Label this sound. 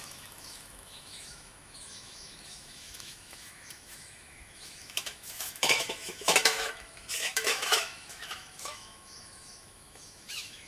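pots and pans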